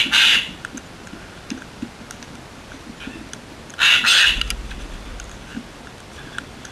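A flock of sulphur-crested cockatoos feeding on scattered seed: scattered light clicks of beaks picking at seed on the pavers. Over them come two short, harsh squawks at the start and a third about three and a half seconds in.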